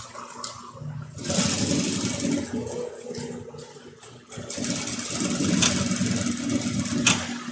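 Industrial straight-stitch sewing machine running faintly, stitching a seam in two short runs with a brief pause about halfway.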